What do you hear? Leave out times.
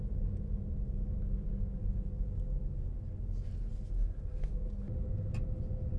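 Inside a car driving slowly on a paved road: a steady low rumble of engine and tyres, with scattered small clicks and rattles.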